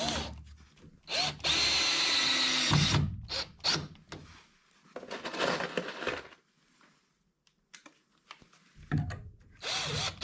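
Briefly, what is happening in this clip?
Cordless drill driving screws through metal brackets into wooden wall framing, its motor whining in repeated bursts that start and stop, with two longer pauses between runs.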